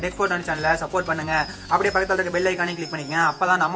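A man's voice talking, with no other clear sound.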